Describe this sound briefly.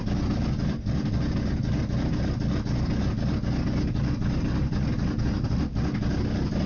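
1973 Chevrolet truck's 454 big-block V8, fitted with a Big Mutha Thumpr cam and glass-pack mufflers on a full exhaust, running loud just after a cold start.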